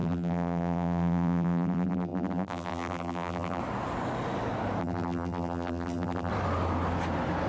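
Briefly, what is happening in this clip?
Supercar engines in street traffic, across several short clips.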